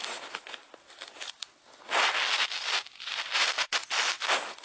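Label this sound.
rustling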